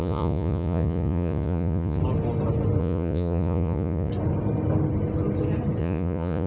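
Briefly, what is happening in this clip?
Z2N double-deck electric multiple unit Z 20834 standing still with its onboard equipment running: a steady hum carrying a few held tones.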